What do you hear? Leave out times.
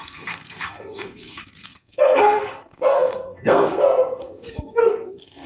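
Dogs barking in a shelter kennel ward.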